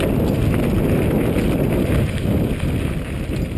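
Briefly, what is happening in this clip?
Mountain bike rattling and rumbling continuously as it rides fast down a rough gravel and rock dirt track, with tyres crunching over stones and frame and handlebar parts clattering.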